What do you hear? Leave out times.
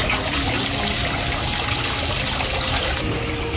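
Steady splashing of water spilling down the ledges of a stepped cascade fountain.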